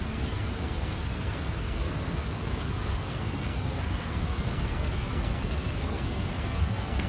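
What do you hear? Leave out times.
Heavy rain falling steadily as an even hiss.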